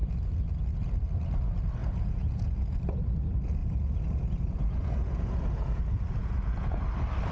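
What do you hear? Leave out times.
Wind buffeting the microphone of a cyclist's camera while riding, a steady low rumble.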